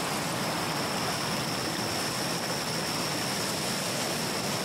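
Steady, even rushing noise with a faint, high, steady whine running through it.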